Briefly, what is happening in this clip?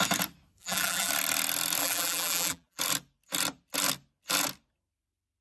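Ryobi cordless impact driver driving a screw through a door hinge into the jamb.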